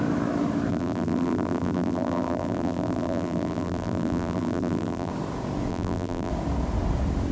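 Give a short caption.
Sentry 10V1T outdoor warning siren winding down after its three-minute alert signal.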